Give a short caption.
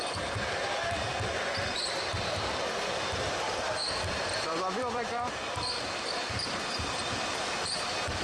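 A basketball being dribbled and bounced on a wooden hall floor during play: repeated low thumps throughout, mixed with players' voices in a large, reverberant hall.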